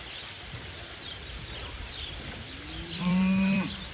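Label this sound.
cattle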